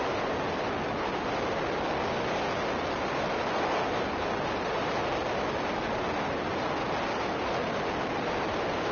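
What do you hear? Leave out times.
Steady rushing wind and road noise from a car driving at highway speed, with wind buffeting the microphone.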